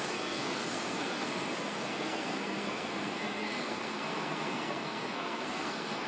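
R160B subway train running along elevated track: a steady rumble of wheels on the rails, heard from aboard the moving train.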